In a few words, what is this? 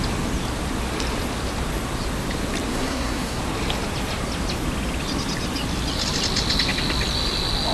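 animal trill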